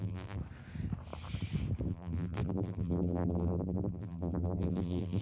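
Wind buffeting a phone's microphone in uneven gusts, loudest in the second half, with footsteps on a dirt and gravel road.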